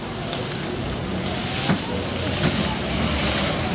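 Rally car engine running low and steady as a Škoda Favorit rally car rolls slowly up to the start ramp, with wind rumble on the microphone. There are two sharp knocks about two and two and a half seconds in.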